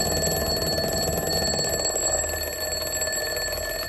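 Mechanical twin-bell alarm clock ringing: its hammer strikes rapidly back and forth between the two bells in one loud, continuous ring that cuts off at the end.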